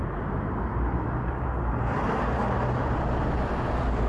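Double-stack intermodal freight cars rolling slowly past with a steady low rumble. About two seconds in, a louder rushing noise swells and eases off near the end.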